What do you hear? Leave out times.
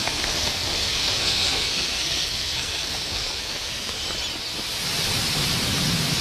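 A huge flock of red-billed queleas in flight.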